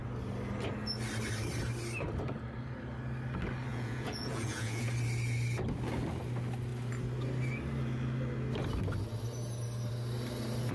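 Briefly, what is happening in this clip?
Rear-loading garbage truck's engine and hydraulics running as its cart tipper lifts a wheeled plastic trash cart, dumps it into the hopper and lowers it again, with repeated knocks and clanks of the cart against the tipper and some squeals.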